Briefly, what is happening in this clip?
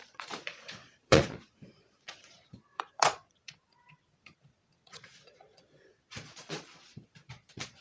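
Irregular clicks, knocks and scrapes of hard metal and plastic parts being handled: a silverfish-type e-bike battery case being lifted and slid onto its aluminium mounting plate.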